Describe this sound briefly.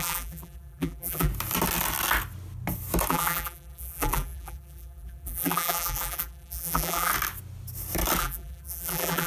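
Chef's knife pressed down through a slab of kinetic sand, each cut giving a crisp crunch.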